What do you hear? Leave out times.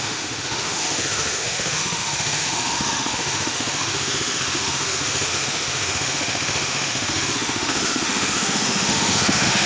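Two-stroke chainsaw on a homemade chainsaw mill running steadily.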